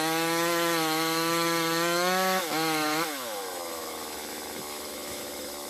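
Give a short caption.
Chainsaw engine switching between full throttle and idle.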